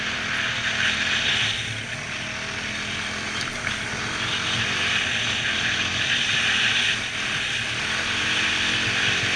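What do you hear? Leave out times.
Honda Foreman 500 ATV's single-cylinder engine running while riding, under a steady rushing hiss.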